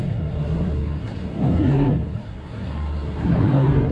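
Azimut motor yacht's engines running as it manoeuvres off its berth: a steady low rumble that swells twice.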